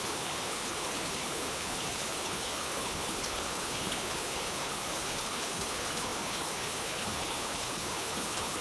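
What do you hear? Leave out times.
Steady rain falling: an even, unbroken hiss with faint scattered drop taps.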